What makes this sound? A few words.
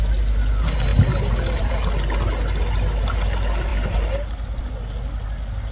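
trickling water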